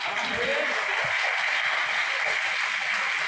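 Audience applauding: a steady clatter of many hands clapping that starts just after the beginning.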